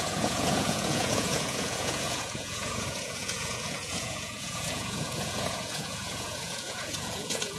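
Massey Ferguson 241 tractor pulling a two-disc hydraulic reversible disc plough through dry soil, its engine running under load, heard as a steady rushing noise.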